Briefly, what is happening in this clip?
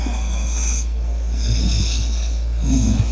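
Noisy, snoring-like breathing with snuffles, breath after breath close to the microphone, over a steady low hum.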